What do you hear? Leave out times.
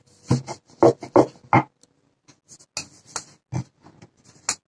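Wooden rolling pin rolling out a ball of momo dough on a round wooden board: quick back-and-forth strokes of wood rubbing and clacking on wood. They come in three runs.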